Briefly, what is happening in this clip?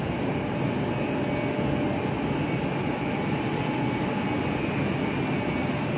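Steady hum and rush of machinery in an electrical switchgear room, with a few faint steady tones running over it.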